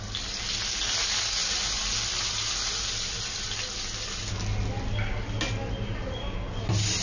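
Hot tadka oil with cumin, dried red chillies and curry leaves poured into dal, sizzling loudly from about half a second in and fading over the next few seconds as the dal is stirred. A single sharp knock comes near the end.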